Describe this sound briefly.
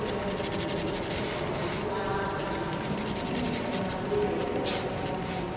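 Pencil sketching on fine-grain watercolour paper: faint, soft scratching strokes of the graphite.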